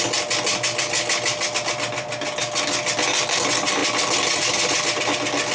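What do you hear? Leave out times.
Laguna wood lathe running with a bowl gouge cutting a wet red alder bowl blank: a rapid, even clatter from the cut over the lathe's steady hum.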